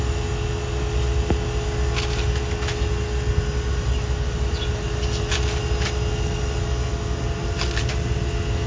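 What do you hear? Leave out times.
An emu pecking at and tearing a head of romaine lettuce held out by hand: several crisp snaps and crunches, spread out, over a steady low hum.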